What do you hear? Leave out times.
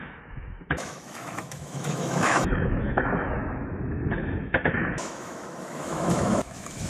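Skateboard wheels rolling over concrete, broken by several sharp knocks and slaps of the board as tricks are tried and landed.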